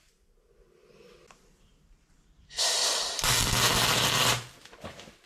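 Wire-feed welding arc crackling in one burst of nearly two seconds, starting about three seconds in, with a steady hum under it, as steel pipe is welded to the rudder post. Another short burst of welding starts at the very end.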